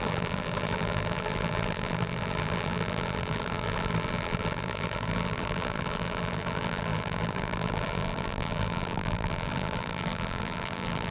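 Farm vehicle engine running steadily, a low droning hum with a constant hiss of road and mechanical noise, and a few faint ticks.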